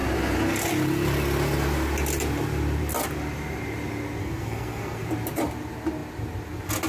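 Push-in plastic trim clips of a Toyota Vios trunk-lid liner snapping into their holes as they are pressed home by hand, a few sharp clicks about 2.5, 5.2 and 6.5 seconds in. Under the first half runs a low rumble like a vehicle running.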